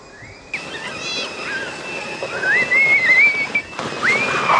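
Two young girls screaming with excitement as they ride inflatable tubes down a dry tubing slope: a short high scream about a second in, then two long wavering ones.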